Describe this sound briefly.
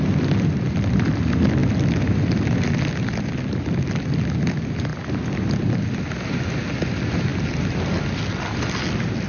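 Strong wind buffeting the microphone, a dense, steady rumble.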